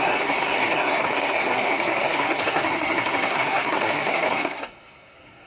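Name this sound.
sewing machine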